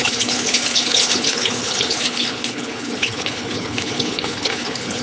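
Stuffed bitter gourds (karela) shallow-frying in hot oil in a steel kadai over low heat: a steady sizzle with scattered small crackles and pops, over a steady low hum.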